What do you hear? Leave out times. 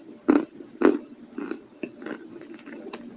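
Crunching bites into dry chunks of homemade cornstarch brick.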